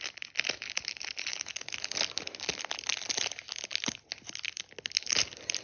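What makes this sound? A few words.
plastic bag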